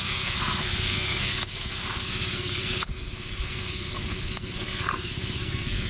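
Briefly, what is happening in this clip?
Chopped tomatoes and garlic frying in a metal karahi, sizzling steadily while a metal slotted spatula stirs them.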